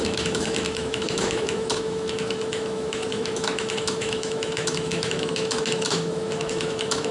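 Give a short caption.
Fast touch-typing on a TVS computer keyboard: an unbroken, rapid patter of keystrokes at about 55 words a minute, with a steady hum underneath.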